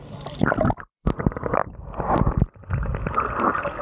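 Sea water sloshing and gurgling around a waterproof camera as it is dipped under the surface, in uneven swells with a brief cut-out about a second in.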